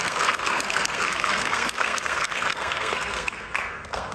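Audience applauding, a dense run of many hands clapping that dies away about four seconds in.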